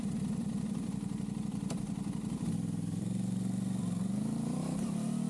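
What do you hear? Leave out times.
Aprilia RS660's parallel-twin engine through a Mivv Delta Race aftermarket exhaust, idling steadily.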